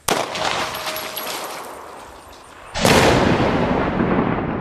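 A single 9mm gunshot: a sharp crack with a tail that fades over about two seconds. About three seconds in, a louder, longer rush of noise starts and fades slowly.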